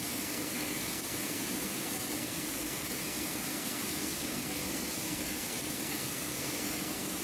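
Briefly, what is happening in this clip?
Palm oil mill machinery running, with a large rotary drum close by: a loud, steady industrial din with a low, even hum underneath.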